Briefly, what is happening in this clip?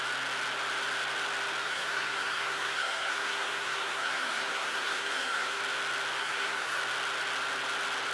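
A radio-controlled model airplane's motor and propeller running steadily, heard from on board, with a whine over wind rush.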